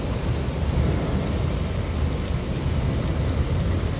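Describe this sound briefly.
Steady noise inside a moving car on a wet expressway in heavy rain: a deep road and engine rumble with the hiss of tyres on the wet road and rain on the car.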